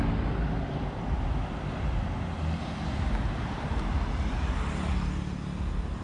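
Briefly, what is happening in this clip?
Street traffic: cars and motorbikes driving past one after another over a continuous low rumble of road noise, with several passes swelling louder.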